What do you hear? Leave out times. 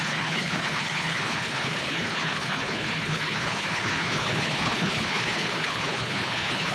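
OO gauge model trains running on the layout: a steady whirring hiss of motors and wheels on the track.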